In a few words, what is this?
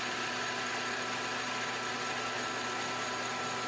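metal lathe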